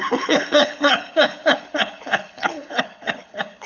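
An adult laughing hard off camera in a long run of rhythmic 'ha-ha' pulses, about three a second, starting suddenly and tailing off.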